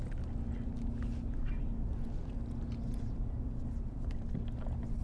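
Wind rumbling on the microphone, with a steady low hum that breaks off briefly now and then and a few light clicks, the sharpest near the end.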